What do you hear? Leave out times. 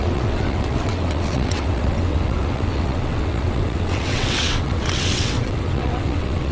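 Steady low background rumble.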